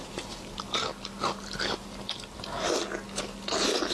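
Close-miked wet biting and chewing of soft braised pork intestine: a run of short smacking clicks, with the loudest, longer bites about three seconds in and near the end. A faint steady hum runs underneath.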